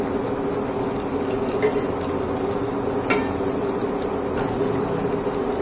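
Corn tikkis frying in hot oil in a kadhai, a steady sizzle, with a few light clicks of a utensil against the pan, the loudest about three seconds in.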